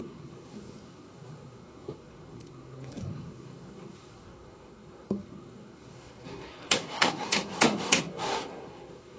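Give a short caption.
Small magnetic balls clicking and snapping together as bars of balls are set down and joined: several runs of rapid sharp clicks with quieter pauses between them, over a faint steady low hum.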